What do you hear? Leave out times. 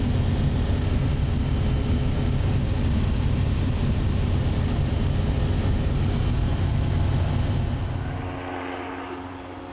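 Evektor EV97 Eurostar microlight's Rotax 912 engine and propeller running steadily in cruise, heard inside the cockpit as a loud, even drone.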